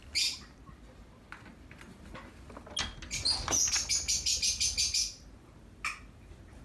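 Young Xoloitzcuintli puppies squeaking: one high squeak, then a rapid run of about a dozen high squeaks, some five a second, for about two seconds, and one more squeak near the end.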